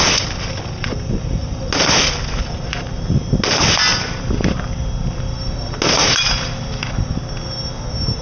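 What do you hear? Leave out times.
Gunshots fired on an outdoor range, heard from some distance.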